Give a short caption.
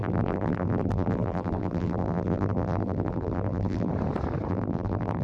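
Steady, loud rumble of a small boat under way on open water, with wind buffeting the microphone throughout.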